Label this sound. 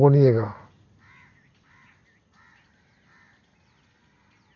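bird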